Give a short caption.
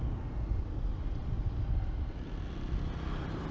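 Yamaha Street Rally scooter's single-cylinder engine running while riding along a road, its note shifting as the throttle opens and eases a few times. Heavy wind rumble on the microphone lies under it.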